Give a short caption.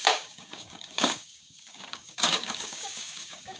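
Handling noise: irregular clicks, taps and rustling of small toy monster trucks and a cardboard track.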